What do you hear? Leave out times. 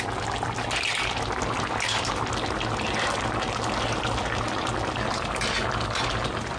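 Pots of soup and stew bubbling on the boil.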